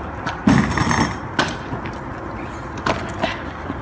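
Stunt scooter wheels and deck knocking on concrete and a wooden board: one loud clack a little under a second in, then a few lighter knocks.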